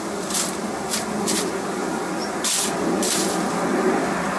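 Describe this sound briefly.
Short scratchy rustles of dry straw nesting material, about half a dozen.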